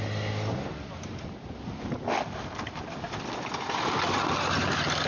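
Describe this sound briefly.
A 4x4 camper van's engine running steadily with its exhaust knocked off.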